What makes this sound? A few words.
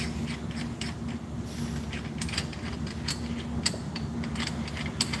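metal parts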